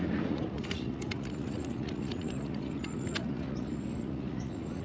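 Steady wind rumble on a chest-worn action-camera microphone, with a run of small clicks and taps between about one and three and a half seconds in as a small tripod and camera are handled.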